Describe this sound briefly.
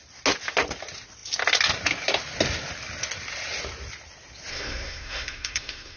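Plastic bag crinkling and rustling as it is handled, with about six sharp knocks.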